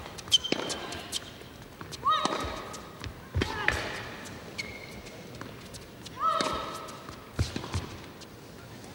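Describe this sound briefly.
A tennis rally on an indoor court.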